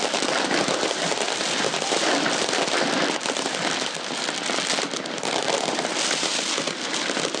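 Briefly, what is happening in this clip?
Fireworks going off in rapid succession: a dense, unbroken crackling of many small bursts and pops.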